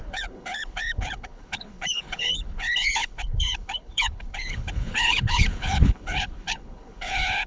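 A flock of geese calling: many short honks in quick succession, each rising and falling in pitch, with a few longer, harsher calls past the middle.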